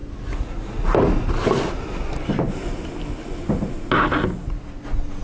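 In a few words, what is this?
handling noise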